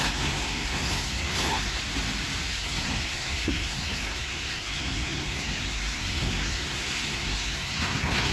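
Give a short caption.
Commuter trains running along the elevated tracks, heard through the window glass as a steady hiss of train noise.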